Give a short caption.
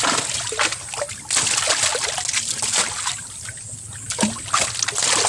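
Fish thrashing in shallow water trapped inside a fine-mesh net, with irregular splashes and sloshing as the net is gathered by hand.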